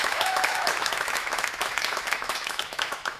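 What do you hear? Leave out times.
Audience applauding.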